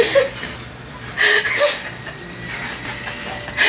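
A man's breathless, wheezing laughter: three airy gasps of breath with small squeaks of voice between them.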